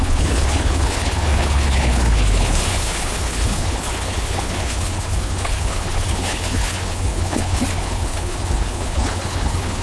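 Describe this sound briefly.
Shallow creek running over a gravel bed, a steady rush of water.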